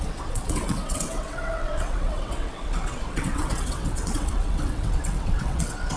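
Typing on a computer keyboard: a run of irregular key clicks as a line of text is entered.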